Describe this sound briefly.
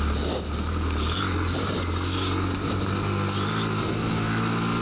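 Honda Grom's 125 cc single-cylinder four-stroke engine running under throttle over trail whoops.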